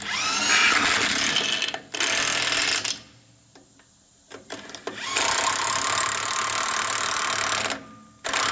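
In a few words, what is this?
impact wrench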